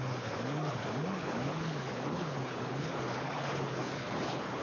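Boat engine running, its pitch rising and falling about twice a second for the first three seconds and then holding steady, over a steady rush of wind and water.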